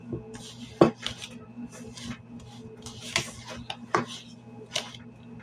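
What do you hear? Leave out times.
Wire whisk clinking and scraping against a stainless steel mixing bowl as it stirs a stiff flour batter, in irregular strokes.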